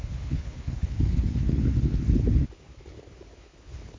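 Wind buffeting a phone's microphone: a gusty low rumble that cuts off suddenly more than halfway through, leaving only faint outdoor background.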